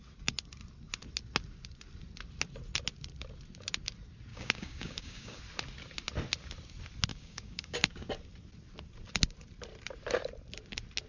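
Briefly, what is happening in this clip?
Wood campfire crackling with many sharp snaps, mixed with clinks and rustles of a metal cooking pot and fresh vegetables being handled.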